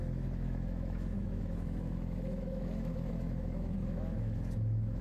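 A motorboat's engine running steadily while the boat moves across the lake, with a brief swell in its sound near the end.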